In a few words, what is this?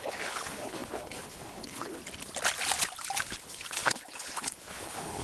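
rustling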